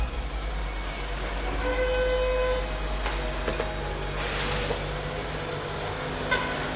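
2020 Audi RS4's twin-turbo V6 running at idle as the car creeps slowly forward, a steady low rumble. A short pitched tone sounds about one and a half seconds in, and a briefer one near the end.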